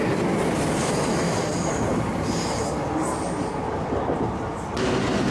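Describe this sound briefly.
Commuter train running, heard from inside the carriage: a steady rumble and rattle of the wheels on the track.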